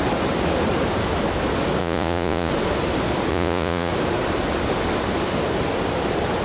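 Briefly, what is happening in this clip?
Steady rush of a fast-flowing mountain river running close by, an even, unbroken noise.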